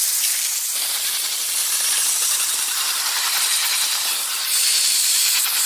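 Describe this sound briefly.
Jet of steam from a steam cleaner's wand hissing steadily as it blasts over an engine bay.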